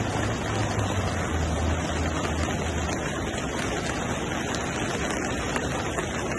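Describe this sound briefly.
Steady rushing noise of heavy rain and fast-flowing floodwater over a flooded sports field.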